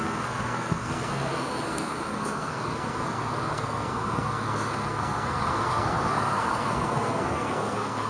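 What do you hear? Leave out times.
Street traffic.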